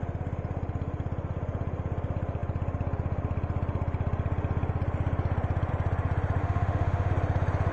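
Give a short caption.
Case 444 garden tractor's single-cylinder Kohler engine running steadily under load with its 48-inch J46 mower deck engaged, cutting grass.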